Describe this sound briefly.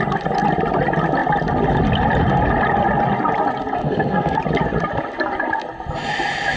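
Underwater breathing of a scuba diver.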